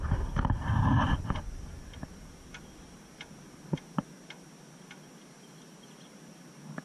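Baitcasting reel being cranked against a heavy hooked lake sturgeon, with the rod bent hard. A burst of reel and rod-handling noise lasts about the first second and a half, then a few scattered light ticks.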